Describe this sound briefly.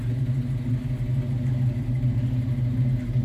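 A 1972 Chevrolet Monte Carlo's V8 engine idling steadily.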